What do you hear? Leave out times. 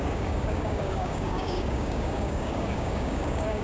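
Loud, steady outdoor background noise filling the whole stretch, with people's voices talking faintly underneath now and then.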